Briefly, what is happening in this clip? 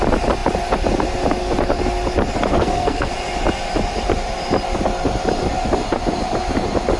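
JR 185 series electric train running at speed: a steady rumble of wheels on rail with a faint whine.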